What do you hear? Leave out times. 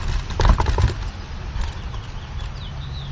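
Small wood-pellet gasifier can stove burning in light rain.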